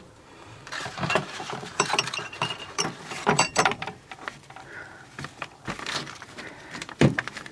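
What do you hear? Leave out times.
Small metal clinks and paper rustling as a race bib with safety pins is handled and fixed to a shed wall among hanging gear.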